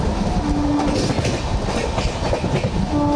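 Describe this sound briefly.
Locomotive horn sounding as the Shatabdi Express runs through a station without stopping.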